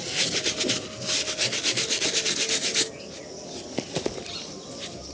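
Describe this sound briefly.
Rapid back-and-forth rubbing on a shoe's surface, in three long runs of quick strokes broken by short pauses, with a couple of light ticks.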